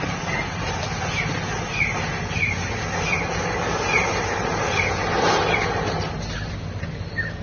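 A bird chirps over and over in short, high, falling notes about every two-thirds of a second. Under it is a faint hiss from burning matches and a firecracker flaring, which swells about three and a half to five and a half seconds in. There is no bang.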